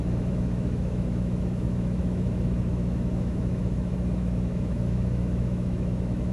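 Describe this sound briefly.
Single-engine light airplane's piston engine and propeller droning steadily as heard inside the cockpit in flight, the engine note shifting a little now and then.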